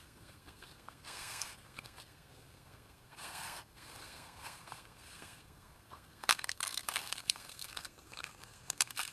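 Fresh banana leaf handled and folded by hand into a packet: a few soft swishes of the leaf, then a run of sharp crinkling and crackling in the second half as it is creased and pressed.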